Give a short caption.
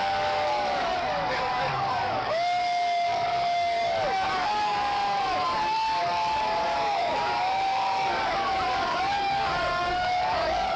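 Loud crowd cheering and shouting, with many voices holding long, high yells that overlap one another.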